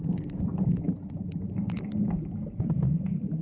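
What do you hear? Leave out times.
Underwater sound picked up by a submerged camera during an underwater hockey game: a dense, muffled rumble of churning water and bubbles.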